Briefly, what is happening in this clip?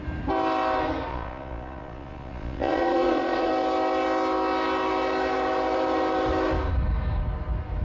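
CN freight locomotive's horn sounding the grade-crossing signal.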